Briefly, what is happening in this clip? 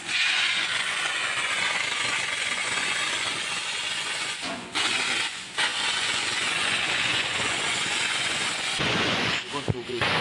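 3 kW electric steam cleaner's gun jetting steam in a loud, continuous hiss.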